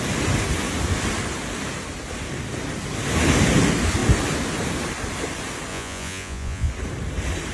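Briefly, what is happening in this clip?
Sea waves breaking and rushing past a moving ship's side, with wind gusting across the microphone.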